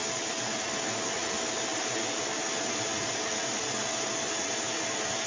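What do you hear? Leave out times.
Stand-mounted pet grooming dryer blowing steadily: an even, loud rush of air with a faint steady whine.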